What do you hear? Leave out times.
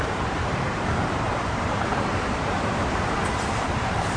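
Steady outdoor background rumble with no distinct events, heaviest in the low end, like road traffic noise or wind on the microphone.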